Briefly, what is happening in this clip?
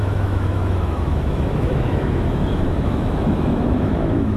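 Kawasaki Versys 250 motorcycle's parallel-twin engine running steadily while riding, with traffic noise around.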